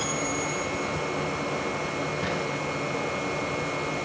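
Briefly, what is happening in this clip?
Enshu Railway 30-series electric train standing with its equipment running, a steady hum made of several fixed tones.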